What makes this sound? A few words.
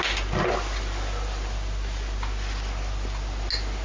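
spice containers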